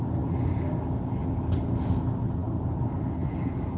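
Steady low rumble of a car's cabin, with a faint steady hum and a couple of brief high clicks about two seconds in.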